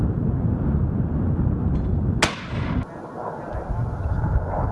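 A single sharp weapon firing report about two and a half seconds in, with a brief ringing tail, over a steady loud low rumble.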